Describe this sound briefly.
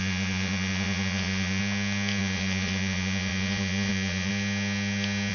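The electric motor of a cut-open Danfoss Maneurop MTZ100 refrigerant compressor, fed straight from the mains, humming with a loud, deep, unchanging tone. It is drawing close to 40 amps, and its overheating windings are smoking: the motor is burning out.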